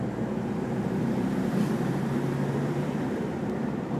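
A car's engine and tyre noise heard from inside the cabin while driving along a town street, a steady hum whose pitch rises a little partway through. A short hiss comes about two seconds in.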